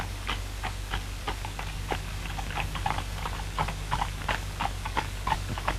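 Irregular small clicks and taps, a few a second, from hands working over a newspaper on a wooden counter, over the low steady hum of an old film soundtrack. The clicks stop suddenly near the end.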